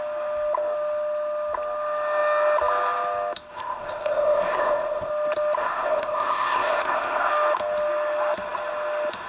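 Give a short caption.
WWV shortwave time signal received in AM on a Yaesu FT-891 transceiver's speaker.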